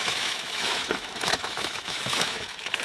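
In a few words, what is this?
foil window cover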